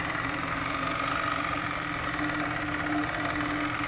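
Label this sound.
water flosser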